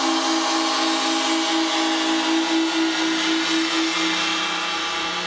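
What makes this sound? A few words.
sound sculpture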